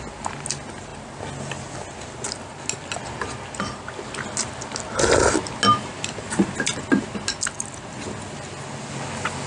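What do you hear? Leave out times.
Two people eating japchae glass noodles: close-up chewing and mouth sounds, with scattered short clicks of chopsticks and spoons against porcelain bowls and plates.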